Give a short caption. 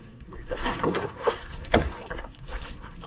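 Water lapping and sloshing against a small boat's hull, with scattered light knocks and handling noises from the boat.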